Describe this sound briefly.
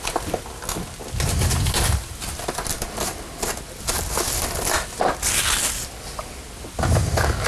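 Plastic shrink wrap being torn and crumpled off a sealed cardboard trading-card box, heard as several irregular bursts of crinkling and tearing.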